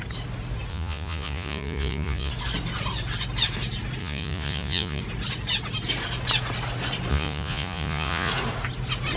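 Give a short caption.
Small aviary finches chirping and calling.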